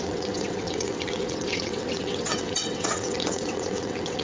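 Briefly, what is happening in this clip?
Sliced onions frying in hot oil in a pan, a steady sizzle, now deep-browned for beresta.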